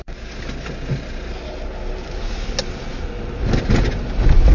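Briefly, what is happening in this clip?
Low, steady road and engine rumble inside a moving car's cabin.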